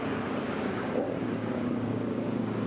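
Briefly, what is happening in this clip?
Road traffic noise with a vehicle engine running, its pitch sliding slowly.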